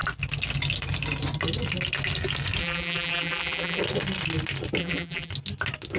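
Hot oil sizzling and crackling in the wells of a multi-cup cake pan over a wood fire, with irregular crackles as the wells are worked with a brush.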